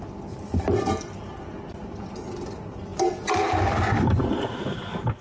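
Steel ladle clinking and scraping against a large aluminium cooking pot as oil is ladled into it: one sharp clink about half a second in, then a longer clatter and scrape a little past halfway.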